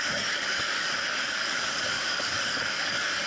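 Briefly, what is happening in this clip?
Whitewater rapids rushing: a steady, even hiss of fast, foaming river water, with a few soft low thumps.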